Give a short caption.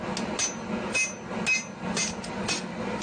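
Hammer blows on red-hot steel on an anvil.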